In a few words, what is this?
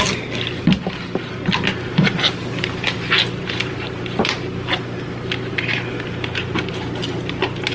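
sink tap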